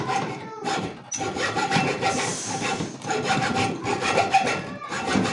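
Hacksaw cutting through a wooden pole with rapid back-and-forth strokes, a rasping sound over a steady ringing note, pausing briefly about half a second in and again near the end.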